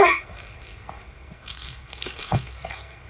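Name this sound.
crinkly material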